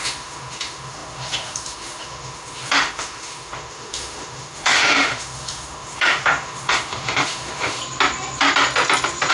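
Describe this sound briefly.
Scattered clinks and knocks of plates and dishes being handled while rice and chicken are eaten by hand from them.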